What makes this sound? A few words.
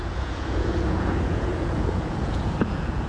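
traffic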